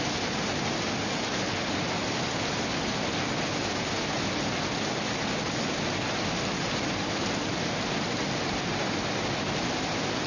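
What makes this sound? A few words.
rain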